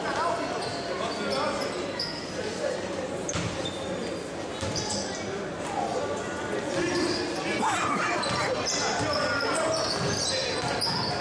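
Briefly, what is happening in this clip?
Basketball in play on a hardwood court in a large, echoing sports hall: the ball bouncing and hitting the floor, under indistinct players' and spectators' voices.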